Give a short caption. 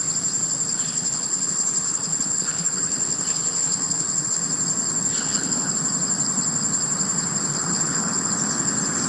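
Steady high-pitched insect chorus shrilling without a break.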